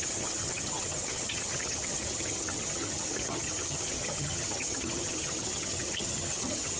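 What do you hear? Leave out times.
Chicken nuggets deep-frying in a pan of oil: a steady sizzle with scattered small crackles.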